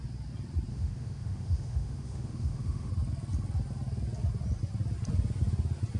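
A low engine rumble, like a motorcycle running, that grows louder and steadier near the end.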